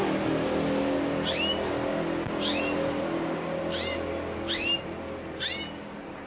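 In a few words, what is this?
canary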